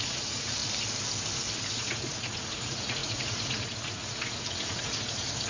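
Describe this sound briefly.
Battered pieces deep-frying in hot oil in a black iron pan.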